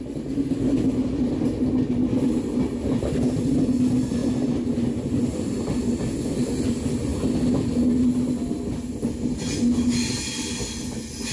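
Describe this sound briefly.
Passenger coaches of an express train rolling past on the track, a steady loud rumble of wheels on rails.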